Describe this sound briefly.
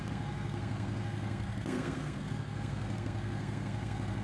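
2011 Harley-Davidson Street Glide's air-cooled V-twin idling through Fuel Moto Jackpot 4-inch slash-up slip-on mufflers, a Stage 1 setup with a Fuel Moto air cleaner on the stock headpipe.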